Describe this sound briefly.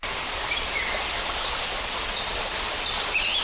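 Rainforest ambience: a steady hiss with many birds calling, short high chirps and whistles scattered throughout.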